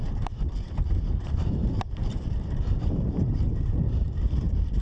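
Scott Scale 960 hardtail mountain bike rolling over dirt forest singletrack: tyre rumble and wind buffeting on the GoPro's microphone, with two sharp clicks about half a second and two seconds in.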